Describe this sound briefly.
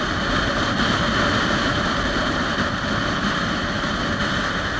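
Motorcycle cruising on the open road, heard from a handlebar-mounted camera: a steady rush of wind and road noise over the engine running.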